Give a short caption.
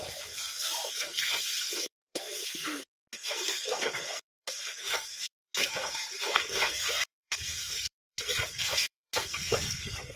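Stream water splashing and sloshing, over and over, as a man sweeps his arms through a pool. The sound cuts out completely for short moments many times.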